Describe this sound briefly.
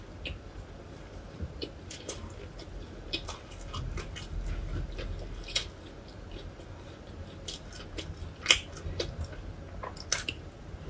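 Close-miked chewing and biting of a soft hamburger, with many short wet mouth clicks and smacks at irregular intervals.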